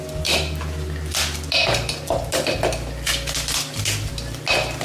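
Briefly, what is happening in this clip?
Hard, stale bread being broken up by hand, the pieces dropping into the plastic bowl of a mini chopper: an irregular run of dry cracks and knocks.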